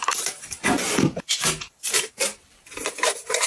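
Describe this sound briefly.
Close-up handling of small cosmetic boxes, bottles and packets being set into a plastic drawer organizer: scraping, rustling and light clicks and taps of cardboard and plastic, in quick runs with silent gaps between.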